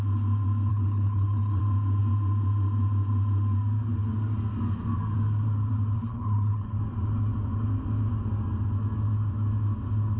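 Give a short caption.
Steady low drone of a scallop fishing vessel's engine and deck machinery.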